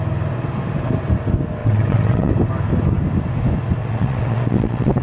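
Golf cart driving along: a steady low hum from its drive with frequent small knocks and rattles from the cart body, and some wind on the microphone.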